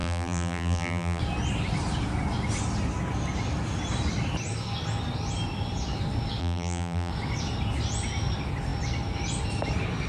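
Birds chirping in the trees, many short high calls repeating over a steady low hum of outdoor background noise. One brief click near the end.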